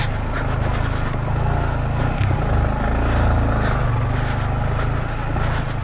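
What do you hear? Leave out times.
Yamaha Vixion motorcycle engine running at low speed over a rocky track, under a steady low rumble.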